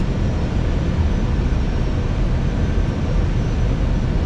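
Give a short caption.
Steady flight-deck noise of an Airbus A320: an even rush of air over a low hum, with a faint steady high whine and a few faint ticks.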